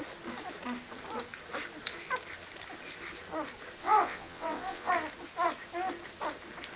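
Three-day-old puppies suckling from their mother, giving many short high squeaks and whimpers that rise and fall in pitch, with small clicks between them.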